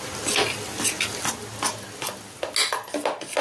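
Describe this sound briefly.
Metal spoon clinking and scraping against a steel bowl while stirring thick gram-flour (besan) batter.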